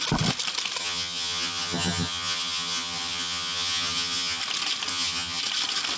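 Many paintball markers firing at once: a dense, steady stream of rapid clicks and pops, with a couple of low thumps about half a second and one and a half seconds in.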